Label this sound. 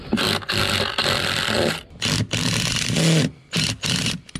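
power drill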